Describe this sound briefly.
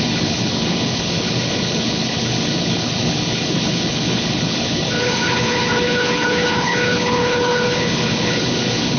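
Heavy-component industrial cleaning machine running with a steady, loud hiss.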